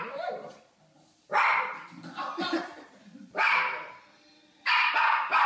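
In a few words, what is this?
dog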